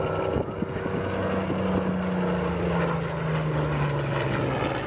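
Hawker Hurricane's Rolls-Royce Merlin V12 engine and propeller running as the fighter flies past, the engine note sliding gradually lower from about one and a half seconds in.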